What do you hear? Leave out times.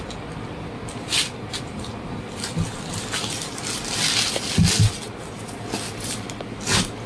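Silk-blend saree fabric being handled and unfolded: intermittent rustling of cloth.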